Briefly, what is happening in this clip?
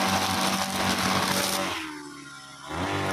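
Backpack petrol brush cutter with a nylon string line, running at high revs.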